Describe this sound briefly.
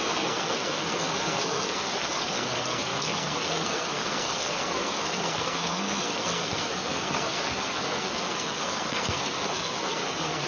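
Steady rain falling, an even hiss without breaks or changes.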